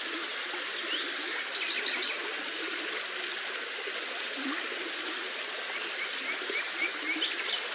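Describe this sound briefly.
Small waves lapping and trickling at a lake's edge.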